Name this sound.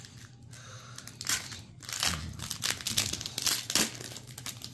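card pack wrapper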